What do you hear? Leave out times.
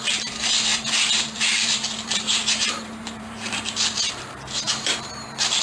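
Coarse sandpaper rubbed by hand over rusty steel pliers, scrubbing off surface rust in quick back-and-forth strokes.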